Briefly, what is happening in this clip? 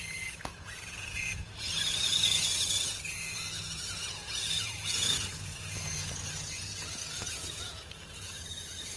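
Redcat Gen7 RC crawler's electric motor and gear drive whining as it climbs through snow, the high-pitched whine coming and going with the throttle.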